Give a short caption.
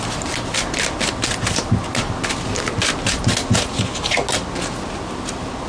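Tarot cards being shuffled by hand.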